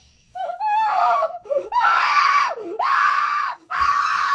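A gagged woman screaming: four long, loud screams, one after another with brief breaths between them.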